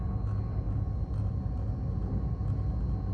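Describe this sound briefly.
Stadler GTW electric railcar of the Montserrat Rack Railway running along the line, heard from inside the car: a steady low rumble with a faint steady whine above it and a few light clicks.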